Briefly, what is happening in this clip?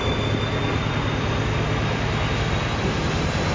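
DB Class 218 diesel-hydraulic locomotive and its yellow measuring-train coaches passing close by: a loud, steady low diesel drone and rail noise, with a thin high whine over it that slowly rises in pitch.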